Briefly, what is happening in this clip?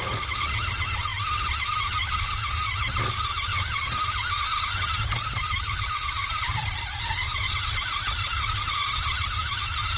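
RC rock crawler's motor and drivetrain whining as it crawls over dirt, the pitch wavering with the throttle over a heavy low rumble.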